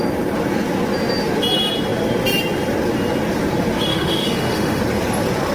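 Steady street traffic noise around a roadside food stall, with a few short high-pitched squeaks about one and a half, two and three and a half seconds in.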